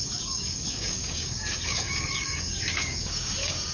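Steady high-pitched drone of insects, with a few faint short calls and clicks over it.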